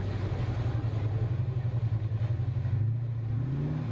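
Off-road 4x4 pickup's engine pulling steadily under load through deep mud, then revving up briefly about three seconds in before dropping back.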